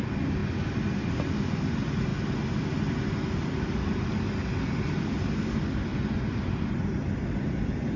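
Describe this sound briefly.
Cabin noise of a Boeing 757-200 taxiing, heard from a window seat over the wing: the steady low rumble and hum of its turbofan engines at taxi thrust, unchanging throughout.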